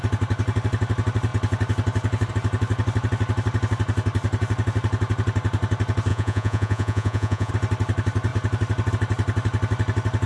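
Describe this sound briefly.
Vehicle engine idling steadily with an even pulse.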